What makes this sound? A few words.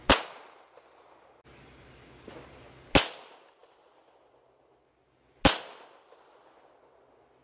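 pistol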